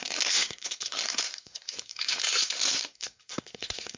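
A foil blind-bag packet torn open and crinkled by hand: a run of rustling crackles and small snaps, loudest about half a second in and again between two and three seconds in.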